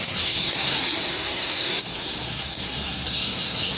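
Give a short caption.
Noodle bonda batter balls deep-frying in hot oil in an aluminium kadai.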